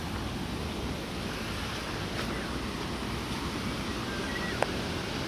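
Steady rushing outdoor noise of running water and wind, with a couple of faint short whistles about halfway through and a single sharp click near the end.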